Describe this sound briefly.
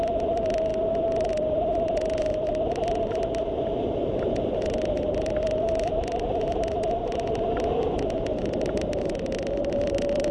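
Steady rush of airflow over a wing-mounted camera on a hang glider in flight, with a moaning tone that wavers slightly in pitch.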